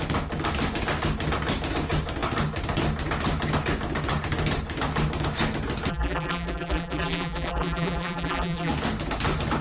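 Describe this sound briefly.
Speed bag being punched in a fast, continuous rattle of double-punch combinations.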